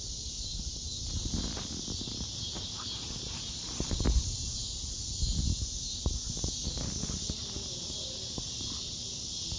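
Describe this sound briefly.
A rough collie and two puppies chasing and wrestling on grass.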